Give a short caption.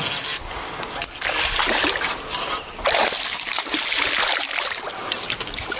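Water splashing and sloshing at the surface as a largemouth bass is fought on a frog lure and brought to hand.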